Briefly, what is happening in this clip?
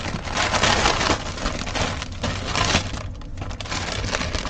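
Crinkling of a clear plastic kit bag holding embroidery floss and printed cross stitch fabric as it is handled and turned over, in irregular bursts.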